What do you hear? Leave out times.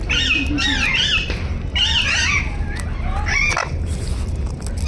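Birds calling.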